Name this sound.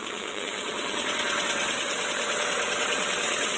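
car engine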